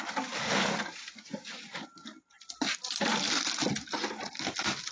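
Plastic and woven sacks rustling and crinkling as someone rummages through them by hand. It comes in two spells, the second louder, with a short lull between.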